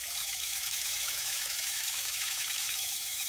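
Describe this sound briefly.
Water running steadily from an outdoor tap and splashing into a plastic basin, with eels being rinsed by hand under the stream.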